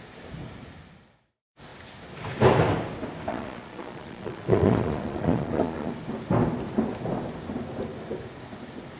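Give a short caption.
Thunderstorm: steady rain with rolling thunder, each sharp crack dying away into rumbling.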